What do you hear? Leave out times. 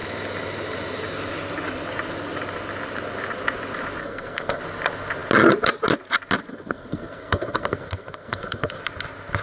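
Handling noise in a kitchen.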